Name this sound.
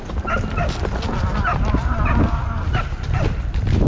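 wind noise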